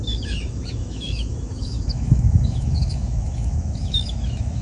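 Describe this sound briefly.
Birds chirping and calling, many short chirps.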